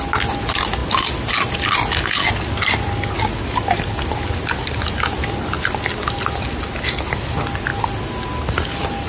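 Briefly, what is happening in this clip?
A Shiba Inu chewing the edge of a taiyaki.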